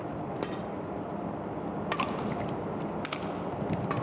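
Badminton rally: rackets striking the shuttlecock, four or five sharp hits about a second apart, over the steady noise of the arena crowd.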